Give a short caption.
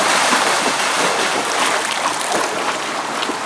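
Swimming-pool water splashing and sloshing as someone swims, with brief louder splashes now and then.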